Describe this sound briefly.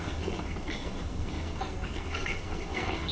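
A person chewing a mouthful of smoked chicken breast close to the microphone: many soft, irregular mouth clicks and smacks.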